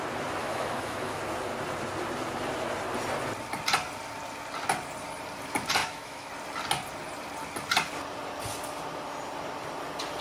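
Large drum ball mills and their belt-and-pulley drive running: a steady mechanical noise. From about three and a half seconds in, sharp knocks come about once a second for several seconds over a faint steady hum.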